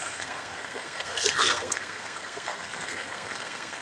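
Steady hiss of rain falling on shallow floodwater, with a short louder burst of water noise about one and a half seconds in.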